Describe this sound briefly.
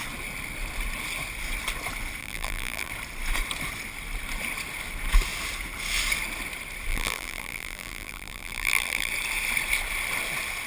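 Kayak paddle strokes.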